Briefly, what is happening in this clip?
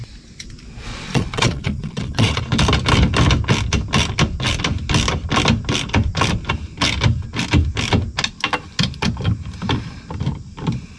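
Ratchet wrench clicking rapidly in long runs as the bolts of a new RV waste tank valve are snugged down.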